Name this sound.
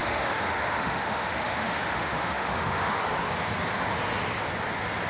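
jet engine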